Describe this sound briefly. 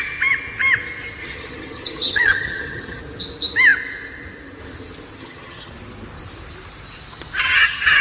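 Forest soundscape of several birds calling and chirping over a low background hush.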